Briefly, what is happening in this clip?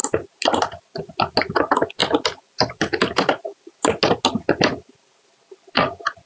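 Typing on a computer keyboard: quick runs of keystrokes broken by a few short pauses.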